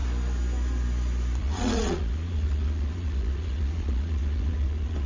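A steady low mechanical hum throughout. About one and a half seconds in, one short burst of noise with a falling pitch.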